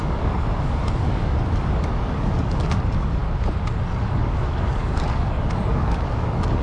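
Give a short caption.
Steady running noise of a car being driven, a low rumble of road and engine, with faint scattered ticks.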